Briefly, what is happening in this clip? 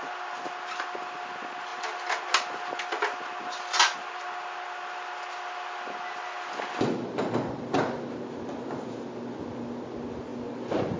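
Knocks, clacks and scrapes of a fiberglass upper engine cowling being set down and pressed into place against the lower cowling, at irregular intervals.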